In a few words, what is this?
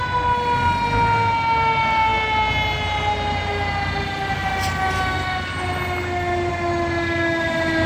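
siren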